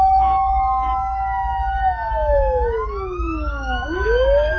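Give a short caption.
Fire truck siren wailing, heard from inside the cab.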